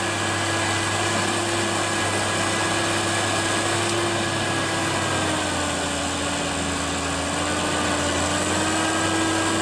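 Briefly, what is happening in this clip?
New Holland tractor's diesel engine pulling a plough.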